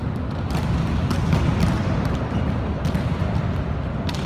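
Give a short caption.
Volleyballs being struck and bouncing on the court floor during a warm-up in a large sports hall: sharp slaps and thuds at irregular intervals throughout, over a steady background din of the hall.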